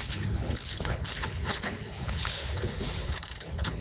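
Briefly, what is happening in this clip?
Metal tools clicking and scraping on a running-board mounting bracket as a 14 mm nut and bolt are fitted by hand with a screwdriver and spanner: irregular light clicks.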